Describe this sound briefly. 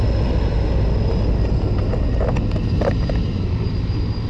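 Helicopter running with a deep, steady rotor noise and a thin, high turbine whine that slowly falls in pitch.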